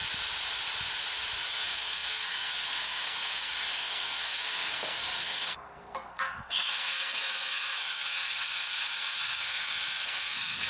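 Cordless drill with a twist bit running at full speed, drilling out a bolt hole in the solar tracker's metal base plate to enlarge it. It stops about five and a half seconds in, spins up again with a rising whine about a second later, and runs until just before the end.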